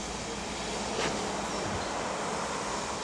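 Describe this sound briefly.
A steady, even hiss.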